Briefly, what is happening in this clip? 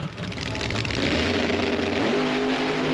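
A loud car engine runs with a rough, uneven rumble.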